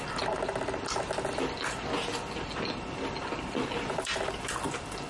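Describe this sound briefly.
Close-miked wet chewing and mouth sounds of someone eating fried chicken, with scattered small clicks and smacks as the meat is pulled apart by hand.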